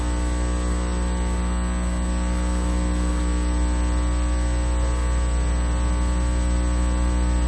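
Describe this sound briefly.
Steady electrical mains hum from the audio system, a constant low buzz with a stack of even overtones and a faint high steady whine above it.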